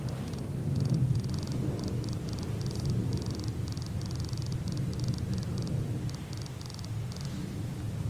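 A steady low hum with a high-pitched chirping that comes in short bursts, two or three a second.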